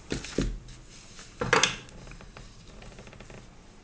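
Small handling noises as a reel of solder wire is picked at and wire is drawn from it on a work mat: two soft knocks near the start, a short rustle about one and a half seconds in, then a few faint clicks.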